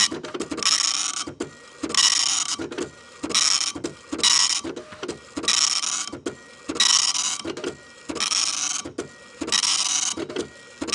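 Mechanical printing chatter like a dot-matrix printer: a run of short, rasping bursts about a second and a quarter apart, with sharp clicks between them.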